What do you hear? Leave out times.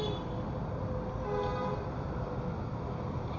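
Busy city road traffic: a steady rumble of passing vehicles.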